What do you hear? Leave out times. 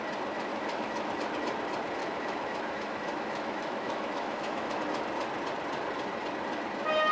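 Class 37 diesel locomotive 37606, its English Electric V12, idling with a steady whine.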